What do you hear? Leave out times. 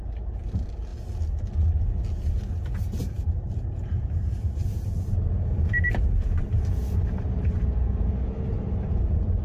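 Car driving on a paved road, heard from inside the cabin: a steady low rumble of engine and tyres.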